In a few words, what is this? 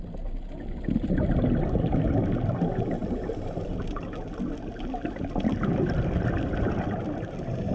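scuba regulator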